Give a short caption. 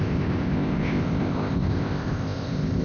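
Motorcycle engine running steadily while riding, with wind and road noise on the microphone and a faint steady high whine.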